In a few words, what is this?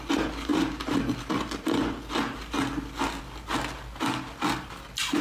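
ice chewing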